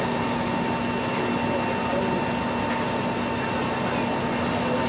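Steady drone of heavy diesel machinery: a Liebherr R944C crawler excavator working debris with its grapple. A constant hum and an even hiss run through it, with no strikes or changes.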